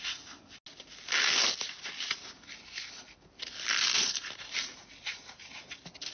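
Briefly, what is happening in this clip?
Dry floral foam coated in baby powder being squeezed and crumbled between the fingers.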